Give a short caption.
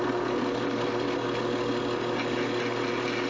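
Drill press running steadily as its twist bit drills a pilot hole through two metal plates tacked together, a constant motor hum with the grinding of the bit cutting metal.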